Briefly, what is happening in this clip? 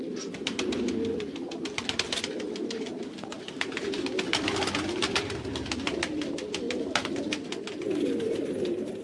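A flock of domestic fancy pigeons cooing together, many overlapping coos forming a continuous chorus.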